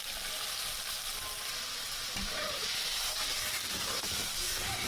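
Hot tempering oil with dried red chillies and curry leaves sizzling as a thin white liquid is poured into an aluminium pan, then a ladle stirring the pan. The sizzle grows louder about three seconds in.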